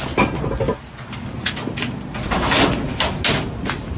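A run of knocks, rattles and scrapes as gear and tools are handled and moved about in a cluttered storeroom, the sharpest about half a second in and right at the end.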